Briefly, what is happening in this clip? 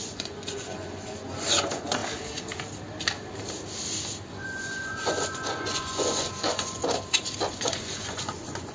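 A4 paper being folded and creased by hand on a wooden tabletop: crackles, rustles and soft rubbing as the folds are pressed flat, with a few sharper crinkles in between.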